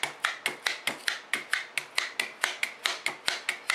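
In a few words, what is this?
meat tenderizer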